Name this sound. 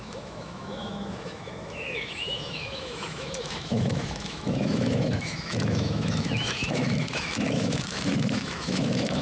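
dog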